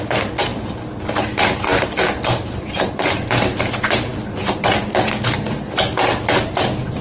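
A deck of tarot cards being shuffled by hand: a quick, irregular run of light card clicks and slaps, several a second, with short gaps.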